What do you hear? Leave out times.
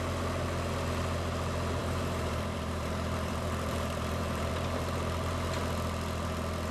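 Avant 528 compact loader's diesel engine running steadily with its backhoe attachment digging, a low, even hum that holds without change.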